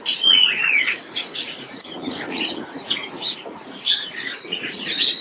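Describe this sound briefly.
A dense chorus of small songbirds chirping and twittering, many short high calls overlapping without a break.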